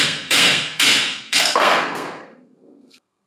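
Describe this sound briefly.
Wooden mallet striking the steel spindle of a Hitachi G18DSL cordless angle grinder's bearing plate held in a vise.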